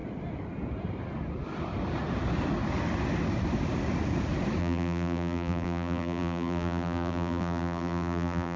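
Ocean surf breaking and washing up a sandy beach, growing louder about one and a half seconds in as a wave breaks close to shore and then holding steady.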